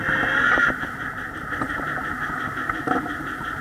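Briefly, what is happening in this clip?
Backyard ride-on miniature train running, heard from its tender: a steady mechanical whine with scattered clicks of the wheels on the track.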